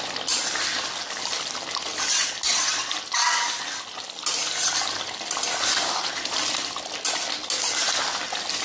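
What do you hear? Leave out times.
Metal spatula scraping and knocking against a metal kadai while stirring a thick, simmering potato curry, with wet sloshing of the gravy.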